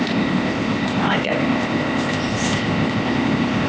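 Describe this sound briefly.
A steady hum inside a car cabin, typical of an idling engine and the air-conditioning fan. It is broken by light clicks and scrapes from a plastic fork against a molded-fibre takeout box.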